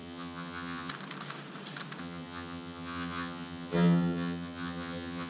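Megaminx being turned rapidly by hand: a quick run of plastic clicks as the faces snap round. A dull thump about four seconds in is the loudest sound.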